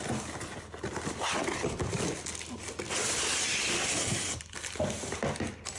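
Cardboard packaging being handled: scattered taps and scrapes, then a steady scraping rush lasting about a second and a half as the inner cardboard tray slides out of the box sleeve, followed by more small knocks and rustles.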